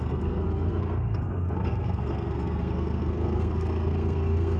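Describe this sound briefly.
Motorcycle engine running while riding, with wind buffeting the microphone.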